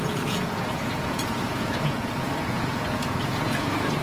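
Hot oil sizzling steadily as Hakka fermented rice cakes (jiao ban) deep-fry, with a few faint crackles, over a steady low hum.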